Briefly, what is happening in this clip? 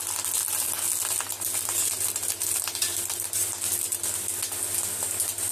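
Egg frying in oil on a flat iron tawa.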